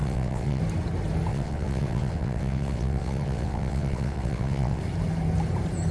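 Steady rush of flowing creek water, with a constant low rumble underneath.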